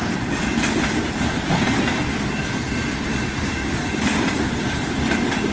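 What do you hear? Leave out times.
Freight train cars rolling past at a grade crossing, wheels clattering steadily on the rails as tank cars give way to empty centerbeam flatcars.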